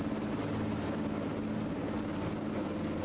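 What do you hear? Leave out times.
Large-displacement Komatsu marine diesel of a water-jet boat running steadily at speed, its exhaust a loud, deep drone, over the rush of the wake.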